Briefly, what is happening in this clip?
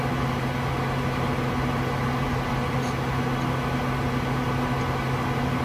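Desktop PC fans and power supply running steadily: an even hum with a low tone and a fainter one above it, over a fan hiss, and a few faint high ticks.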